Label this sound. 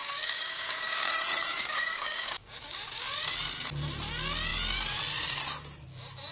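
RC car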